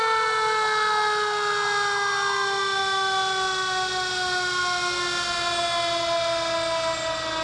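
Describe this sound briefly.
Fire trucks sounding air horns and sirens.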